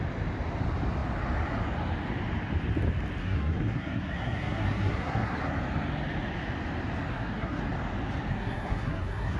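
Steady outdoor urban background noise: an even hum of distant traffic, with no single event standing out.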